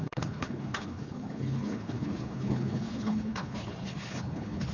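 Metal spatula scraping and clinking on a flat steel griddle in several short strokes, over a steady low rumble.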